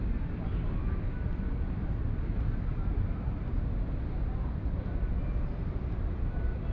中山區林森公園, Taipei City - soundwalk
Walking through the park from the corner, Traffic Sound, Walking towards the north direction
Zhongshan District, Taipei City, Taiwan, 3 April 2014, ~11:00